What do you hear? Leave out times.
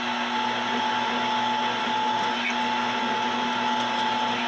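1440K metal lathe running steadily with an even hum and a steady whine from the spindle drive, while a 59/64-inch drill bit in the tailstock is fed into a 316 stainless steel part.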